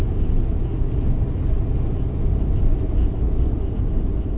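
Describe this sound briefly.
Suzuki Every Wagon kei van's 660 cc three-cylinder engine and tyres running at steady driving speed: a continuous low rumble.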